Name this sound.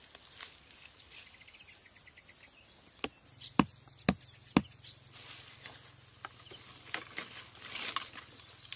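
sticks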